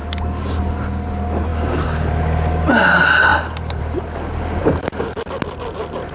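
Boat motor humming low and steady while a trolling rod and line-counter reel are handled. About two and a half seconds in there is a brief loud rasp, and a few sharp clicks and knocks follow.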